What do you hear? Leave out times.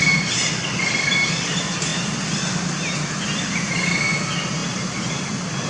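Forest ambience: a steady high insect hum with many birds chirping in short, repeated notes, and a few sharp clicks.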